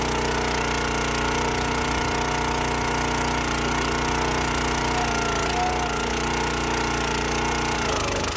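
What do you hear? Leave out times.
Countyline 25-ton log splitter with its small gas engine running steadily, driving the hydraulic ram as it pushes rounds through the wedge.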